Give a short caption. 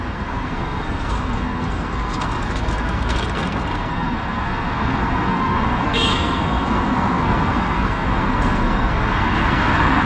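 City street traffic.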